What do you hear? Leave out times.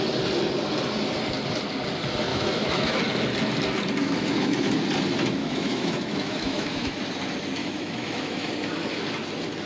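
OO gauge model freight train running.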